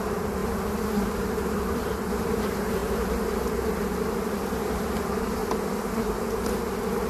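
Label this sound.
honeybees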